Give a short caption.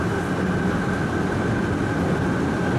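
Subway train running through a tunnel, heard from inside the front car: a steady rumble of wheels and running gear with a thin, steady high tone over it.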